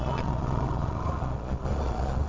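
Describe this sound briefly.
Yamaha R15M's 155 cc single-cylinder engine running under way, heard from the rider's seat, its pitch rising and dropping with throttle and gear changes as the bike picks up to highway speed.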